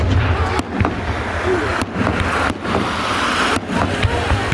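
Aerial fireworks shells bursting, several sharp bangs about a second apart over a steady rushing background noise.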